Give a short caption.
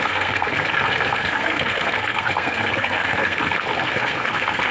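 Small cascade of water pouring into a shallow pool, splashing and frothing up bubbles in a steady, unbroken rush.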